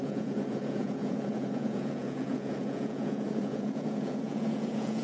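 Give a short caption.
Steady car engine hum and tyre noise heard from inside the cabin while driving on new asphalt.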